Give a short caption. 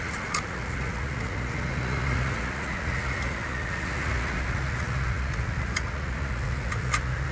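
Scattered metallic clicks of a socket wrench and extension being worked on a bracket nut.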